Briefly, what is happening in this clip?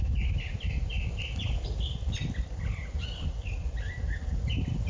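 Birds chirping in quick short notes, over a low rumble of wind on the microphone.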